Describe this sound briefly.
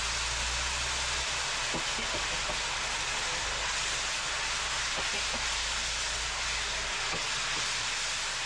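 Water just poured into a hot pot of browned, curried stew base boiling up hard and hissing with steam, with a low rumble under it for most of the time.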